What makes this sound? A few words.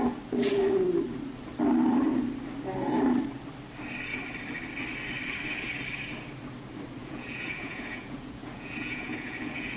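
dinosaur roar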